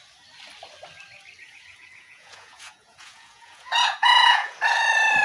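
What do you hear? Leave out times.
A rooster crowing.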